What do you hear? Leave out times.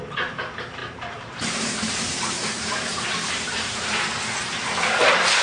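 Bathtub water sloshing and splashing.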